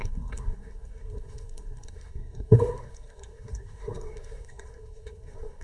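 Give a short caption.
Underwater ambience.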